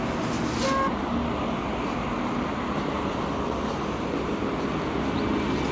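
Steady outdoor road traffic noise. There is a brief click with a short tone about half a second in.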